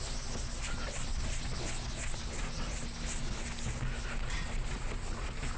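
Blackboard eraser wiping chalk off a blackboard in repeated back-and-forth strokes, a scratchy swishing about two or three times a second.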